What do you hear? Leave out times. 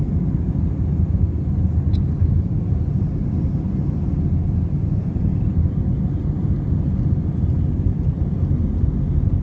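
Jet airliner engines at takeoff power heard from inside the cabin: a loud, steady low rumble through the takeoff roll and first climb after liftoff.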